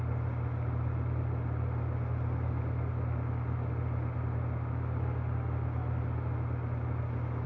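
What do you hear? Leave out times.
A steady low mechanical hum with an even rushing noise over it, holding a constant level.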